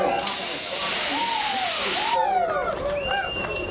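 A pressurized spray hisses for about two seconds, starting about half a second in and strongest during its first half-second, over shouting and cheering voices.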